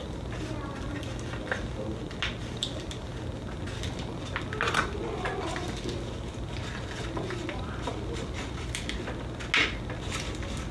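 Stencil vinyl and its paper backing being peeled and handled on a wooden board: light rustles and scattered taps, with one sharp click near the end.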